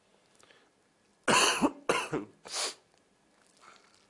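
A man coughing three times in quick succession.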